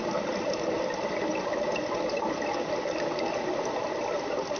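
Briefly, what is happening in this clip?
Underwater ambience heard through a camera housing: a steady muffled wash of water with faint crackling.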